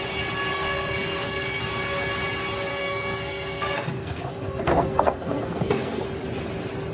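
Circular sawmill running with its blade in a poplar log, a steady machine tone under a high ringing whine that stops about three and a half seconds in. A few loud knocks follow a second later.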